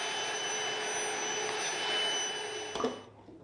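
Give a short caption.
Milwaukee wet/dry shop vacuum running steadily.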